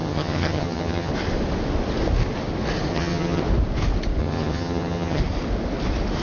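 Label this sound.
footsteps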